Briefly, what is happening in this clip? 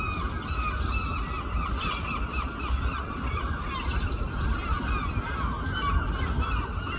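A faint, continuous chorus of many birds calling at once: a dense mid-pitched chatter of overlapping calls, with thin high calls of small birds repeating above it.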